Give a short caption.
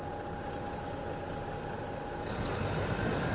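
The Detroit Diesel Series 60 diesel of an MCI D4000 coach idles steadily, with a steady whine over the drone.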